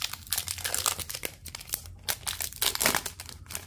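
Foil wrapper of an O-Pee-Chee Platinum hockey card pack being torn open and crinkled by hand: a dense, irregular run of crackling that dies away near the end.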